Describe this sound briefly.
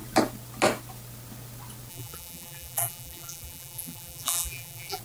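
Spoon clinking and scraping against a cereal bowl while scooping cereal with milk: about half a dozen faint, sharp clinks.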